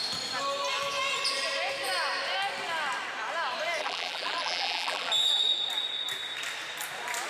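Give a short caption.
Basketball game sounds in a sports hall: a ball bouncing on the court, many short high sneaker squeaks on the floor, and players' and coaches' voices calling out.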